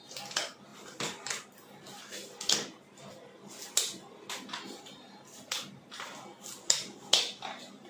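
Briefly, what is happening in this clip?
Disposable gloves being pulled onto the hands off-camera.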